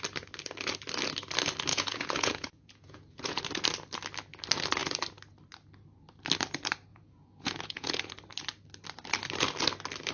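Plastic candy bag crinkling as fingers squeeze and handle it. The crinkling comes in bursts of a second or two, with short pauses between them.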